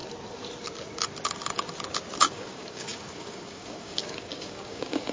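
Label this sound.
monkey chewing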